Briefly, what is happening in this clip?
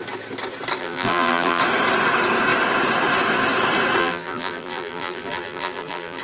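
Homemade Stirling engine prototype running, its flywheel turning and its linkages clicking in a rapid, uneven clatter.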